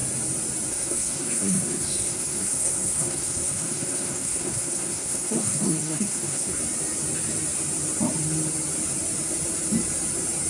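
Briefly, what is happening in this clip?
Street traffic noise: a steady wash with a constant high hiss.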